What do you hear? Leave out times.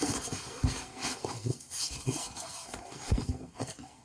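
Cardboard box being opened and handled: scattered scrapes and taps of cardboard.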